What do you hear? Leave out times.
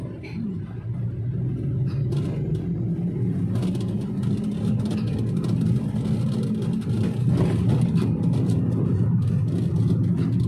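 A motor vehicle running on the road.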